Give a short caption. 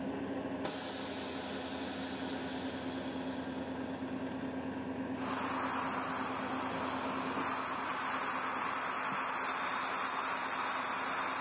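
Railking railcar mover's engine running steadily, heard from inside the cab.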